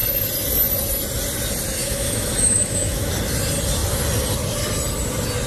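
Double-stack intermodal freight train rolling past: a steady rumble of well-car wheels on the rails, with a faint high-pitched wheel squeal over it.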